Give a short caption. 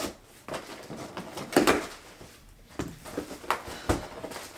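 Packing tape being pulled off a cardboard shipping box.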